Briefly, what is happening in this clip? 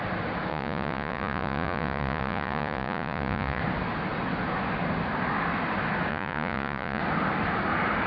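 Boeing 747-400's four jet engines running at low taxi thrust as the airliner rolls slowly toward the runway.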